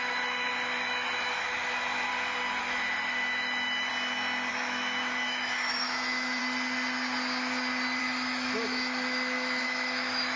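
CNC marble-milling machine running steadily, its spindle and cutting bit working the stone: a constant whine over a rushing hiss.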